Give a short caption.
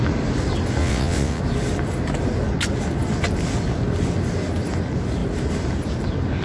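Outdoor city street ambience: a steady low rumble of road traffic, with scattered short clicks and brief high chirps over it.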